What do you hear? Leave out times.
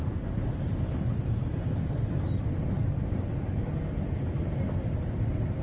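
Safari bus running along a road, heard from inside the cabin: a steady low rumble of engine and road noise.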